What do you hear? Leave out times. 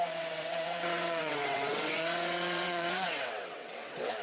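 Stihl MS362 two-stroke chainsaw in an Alaskan mill, running under load as it rips lengthwise through a cherry log, its pitch wavering.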